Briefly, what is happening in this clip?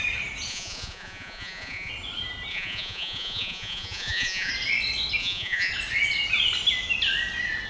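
Many songbirds singing over one another in a dense, continuous chorus of short chirps and phrases.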